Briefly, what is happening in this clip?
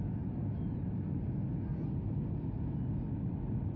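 Steady low rumble of a Boeing 737-900ER's cabin on approach: engine and airflow noise heard from a window seat over the wing.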